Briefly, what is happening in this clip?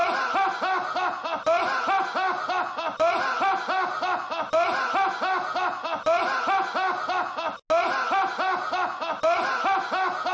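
A man's high-pitched laugh repeating in quick, even bursts, a short laughing clip played on a loop.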